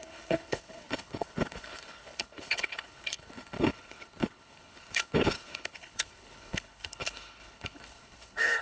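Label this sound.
rooster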